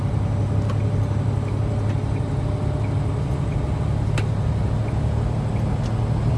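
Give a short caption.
Semi truck's diesel engine droning steadily inside the cab at highway speed, with constant road noise and a few faint sharp clicks now and then.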